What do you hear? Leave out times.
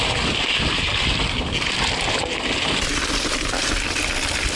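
Mountain bike descending a dry, leaf-covered forest trail: the tyres crackle steadily through fallen leaves, with wind on the camera microphone and a couple of sharp knocks as the bike hits roots or bumps.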